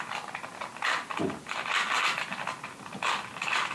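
2x2 Rubik's Cube being turned by hand: its plastic layers click and clack in short strokes about a second apart, with a few turns bunched together near the end.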